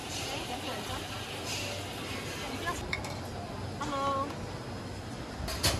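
Busy hawker-stall kitchen ambience: indistinct background voices over a steady low rumble, with a short pitched call about three and a half seconds in and a sharp knock near the end.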